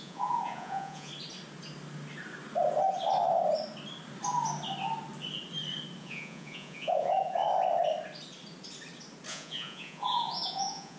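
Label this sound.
dove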